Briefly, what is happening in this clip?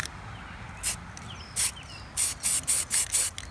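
Short bursts of hissing spray from a Rust-Oleum aerosol can, many quick squirts in a row, spraying primer onto a car's body panel.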